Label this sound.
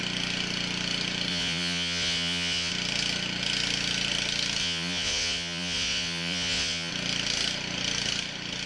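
snow blower engine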